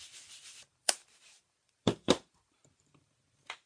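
A rubber stamp being rubbed clean with quick back-and-forth rasping strokes for about the first second. Then come four sharp knocks, the loudest two close together about two seconds in.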